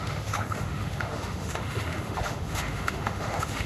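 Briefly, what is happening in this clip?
Outdoor field sound dominated by a low rumble of wind on the microphone.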